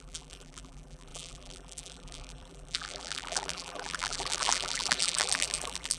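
Stream water splashing and gurgling close to the microphone, swelling from about two and a half seconds in, over a low rumble of wind on the microphone.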